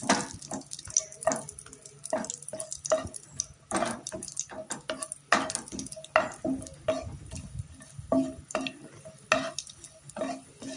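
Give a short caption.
Cashew nuts frying in oil in a ceramic-coated pan, stirred with a spatula: a steady faint sizzle under irregular scrapes and taps of the spatula against the pan.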